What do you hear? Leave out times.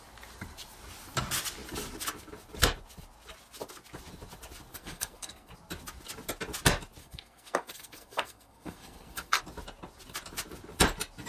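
Small metal clicks and knocks from handling Mini Tonka toy wheel-and-axle parts in a bench vise, with a few sharper clanks spread through.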